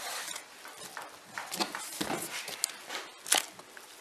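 Soft, scattered handling sounds: a scalpel and gloved hands working a deer's cape free of the skull, giving a few short clicks and scrapes, the sharpest one near the end.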